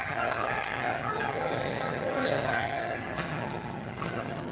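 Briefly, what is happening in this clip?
Basketball game sounds echoing in a gymnasium: a basketball bouncing on the hardwood floor, short high sneaker squeaks, and indistinct calls from players and onlookers.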